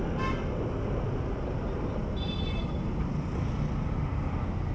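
Motor scooter running steadily on the move, its engine rumble mixed with wind on the microphone, with two brief high beeps about one second and two and a half seconds in.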